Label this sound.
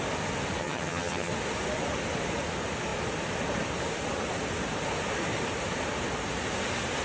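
rushing water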